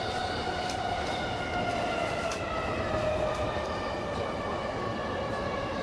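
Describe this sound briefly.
JR East E233-1000 series electric train heard from its front car: the inverter and traction-motor whine slowly falls in pitch as the train brakes into a station, over steady running rumble. A few light clicks from the wheels over rail joints.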